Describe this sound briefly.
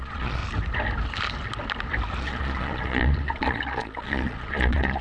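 Strong gusty wind buffeting the microphone, with choppy waves slapping a kayak's hull and paddle blades splashing into the water. The loudness rises and falls irregularly.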